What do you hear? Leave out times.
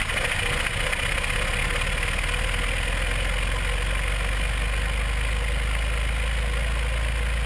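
Wind buffeting a GoPro camera's microphone, with the steady drone of the skydiving plane's engine underneath.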